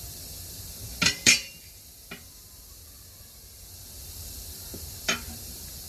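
Steel tire spoons clanking against the metal rim of a 19.5-inch truck wheel as the tire bead is pried over it by hand. There are two sharp clanks close together about a second in, a faint knock just after, and another clank about five seconds in.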